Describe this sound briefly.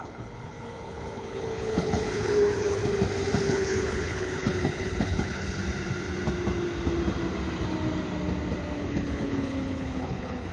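213 series electric multiple-unit train pulling into a station and passing close by, its wheels clicking over the rail joints over a steady rumble. A whine falls steadily in pitch as the train slows to stop.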